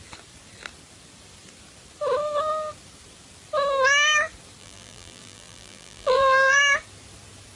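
Tabby-and-white domestic cat meowing three times, the second and third meows louder than the first and rising in pitch toward their ends.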